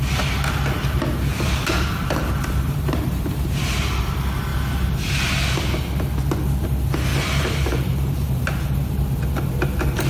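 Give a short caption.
Scattered small clicks, taps and knocks of plastic and metal projector parts being handled and worked with a screwdriver, a few sharper knocks among them, over a steady low hum.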